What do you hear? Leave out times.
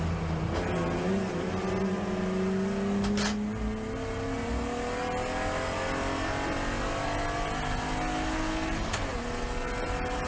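BMW race car's straight-six engine at racing speed, heard from inside the stripped cockpit.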